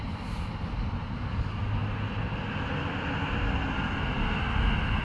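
Road traffic: cars and trucks driving past on a multi-lane road, a steady noise with a heavy low rumble.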